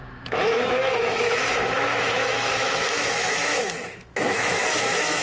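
Small personal blender chopping banana, blueberries and strawberries into milk for a smoothie. The motor starts about half a second in and runs for a few seconds with its pitch wavering under the load. It then dies away, and is switched on again for a second run near the end.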